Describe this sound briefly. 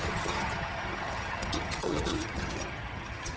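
Metal tongs clinking against the steel saj pan and the charcoal grill while the embers underneath are tended: a handful of sharp metallic clinks.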